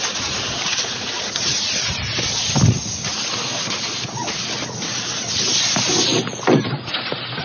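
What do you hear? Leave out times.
Hiss of a cheap Harbor Freight compressed-air paint spray gun spraying paint onto the hull.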